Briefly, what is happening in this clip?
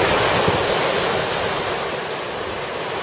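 Sea surf.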